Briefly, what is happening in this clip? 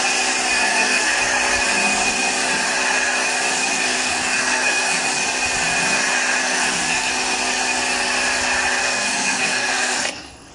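Pressure washer running through a snow foam lance: a steady motor hum under the hiss of foam spraying.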